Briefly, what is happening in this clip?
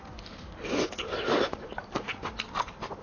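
Close-miked eating of pig brain and noodles in chili oil: soft wet chewing with many small mouth clicks, broken by a few short, louder slurps of noodles.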